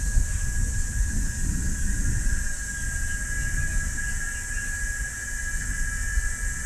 Universidade Federal do Recôncavo da Bahia - Avenida Alberto Passos, 294 - Centro, BA, 44380-000 - Pé de Sumauma da UFRB
Captação feita com base da disciplina de Som da Docente Marina Mapurunga, professora da Universidade Federal do Recôncavo da Bahia, Campus Centro de Artes Humanidades e Letras. Curso Cinema & Audiovisual. CAPTAÇÃO FOI FEITA COM UM PCM DR 50.PÉ DE SUMAUMA DA UFRB PRÓXIMO A REITORIA EM CRUZ DAS ALMAS-BAHIA.